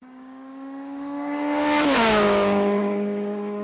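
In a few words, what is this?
vehicle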